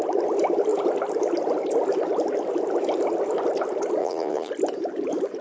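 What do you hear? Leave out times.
Fish-tank water bubbling steadily: a dense, continuous stream of small bubble pops and gurgles.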